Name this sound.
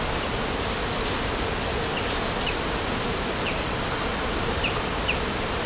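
insect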